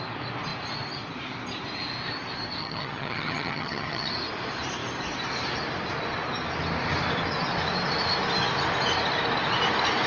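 HO scale model train running on its track: a steady rolling rattle of small wheels on rails and motor, growing louder towards the end as the train comes closer.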